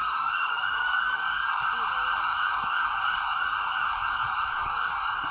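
Fire engine sirens wailing together, their pitch rising in the first half-second and then holding in one steady, dense wail that cuts off suddenly at the end.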